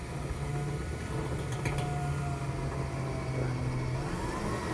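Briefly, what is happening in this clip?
Handheld power drill running with a short bit, drilling a pilot hole up through the underside of the pickup's bed to mark a hole centre.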